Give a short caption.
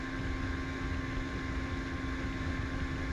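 Evinrude outboard motor running steadily as the boat travels at speed, with the wake rushing behind.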